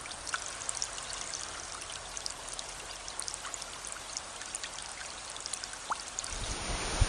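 Water of a partly frozen river running and trickling between ice, faint, with small scattered ticks like drips. About six and a half seconds in it gives way to a louder steady hiss.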